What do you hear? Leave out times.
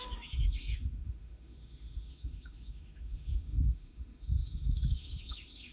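Birds singing outdoors.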